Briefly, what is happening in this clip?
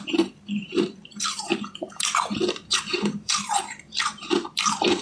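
Close-up eating sounds: a person chewing.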